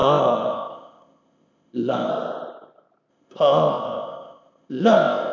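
A man's voice sounding out a breathy, drawn-out phonics sound four times, about every second and a half, each one fading away, with pauses between for listeners to repeat: the teacher is modelling the sound of the letter P.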